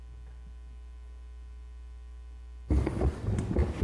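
Steady low electrical mains hum on the meeting-room audio feed. About three seconds in it breaks off into sudden loud knocks and rustling, as chairs and table microphones are moved.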